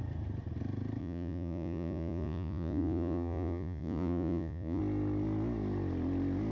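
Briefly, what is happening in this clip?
ZUUM CR300NC enduro motorcycle's single-cylinder four-stroke engine running under load on a trail climb, heard close up from the bike.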